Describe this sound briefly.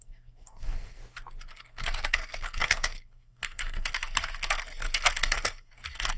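Typing on a computer keyboard.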